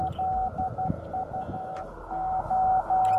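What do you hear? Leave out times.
Morse code (CW) from an HF transceiver's speaker: a single-pitch tone keyed in dots and dashes over receiver hiss.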